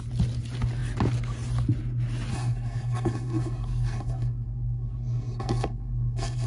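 Paper and card rustling as a booklet and sheets are handled and set down on shredded paper filler, with a couple of light taps and a quieter pause past the middle. A low steady hum runs underneath.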